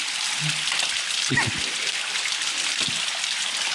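Steady hiss of water trickling and splashing down a small cascade over sandstone, with a few sharp knocks of boots and trekking poles on the wet rock, the loudest about a third of the way in.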